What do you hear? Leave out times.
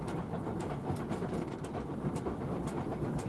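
Bundaberg Fowler 0-6-2T narrow-gauge steam locomotive running, heard from its cab: a steady mechanical running noise with the rattle and clicking of wheels over the rails.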